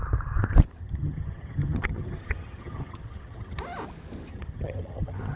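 River water splashing and lapping against a camera held at the surface: muffled at first while the camera is underwater, then a sharp knock about half a second in, followed by open, noisy water slosh with small ticks and splashes.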